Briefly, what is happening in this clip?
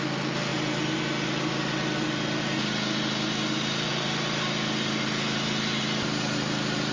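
Wood-Mizer portable bandsaw mill running steadily under load as its band blade makes a shallow levelling cut through a knotty pine log, an even engine hum under a dense hiss from the blade in the wood.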